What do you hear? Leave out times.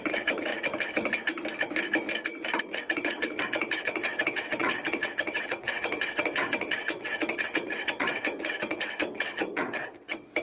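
Hydraulic 20-ton bottle jack being pumped with its steel lever handle to lift an axle: a long run of rapid metallic clicking and clanking. Scattered handling clicks come first.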